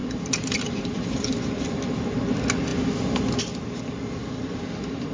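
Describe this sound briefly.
Scattered small plastic clicks and taps as a Logitech G900 gaming mouse is taken apart by hand.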